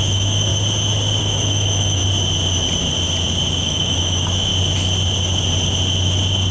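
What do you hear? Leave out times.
Steady high-pitched insect chorus in mangrove forest, several unbroken shrill tones layered together, with a low steady hum underneath.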